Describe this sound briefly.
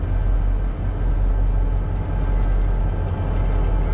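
Norfolk Southern diesel locomotives rolling slowly past at close range. The engines' steady drone grows louder as they draw near.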